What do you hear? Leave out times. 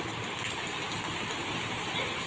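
Minced pork and sator beans sizzling in a hot wok, with a metal spatula stirring and giving small scraping clicks against the pan.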